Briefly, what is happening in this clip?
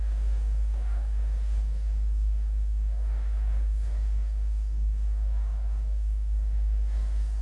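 Steady deep hum: one low, unchanging tone with a few fainter steady tones just above it, and only faint soft sounds higher up.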